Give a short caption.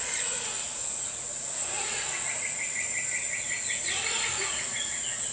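A nature ambience of insects trilling steadily and high.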